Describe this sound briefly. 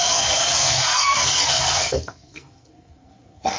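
Mini 12 V DC brushless submersible water pump running at 12 volts in a sink.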